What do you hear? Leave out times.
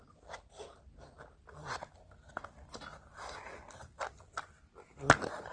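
Small cardboard box being opened by hand and its contents pulled out: rustling and crinkling of the packaging with scattered sharp taps and clicks.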